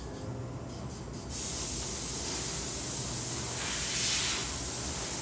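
A steady hiss that starts about one and a half seconds in, swells briefly near the middle and cuts off suddenly near the end.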